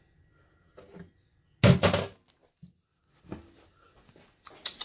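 A loud thump about two seconds in, with a few fainter knocks and handling sounds before and after it.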